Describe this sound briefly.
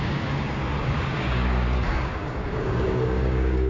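Road traffic passing close by: car engines and tyre noise.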